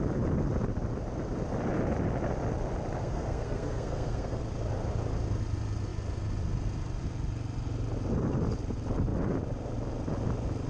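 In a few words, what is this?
motorcycle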